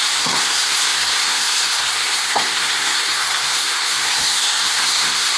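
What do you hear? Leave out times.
Stir-frying: tofu cubes, onions and bell peppers sizzling with a steady hiss in a frying pan while a wooden spoon stirs them.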